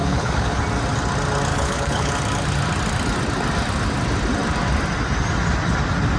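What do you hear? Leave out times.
Steady engine rumble and road traffic noise from motor vehicles running close by.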